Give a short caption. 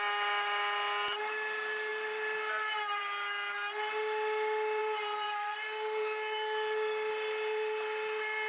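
Table-mounted router with a flush-trim bit running at full speed, a steady high whine with a hiss of wood being cut. Its pitch shifts a little now and then as the bit takes up and loses load, trimming a plywood blank flush to its template.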